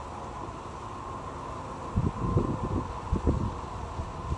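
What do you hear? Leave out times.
Steady outdoor background noise.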